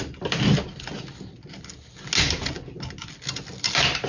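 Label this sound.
metal knocking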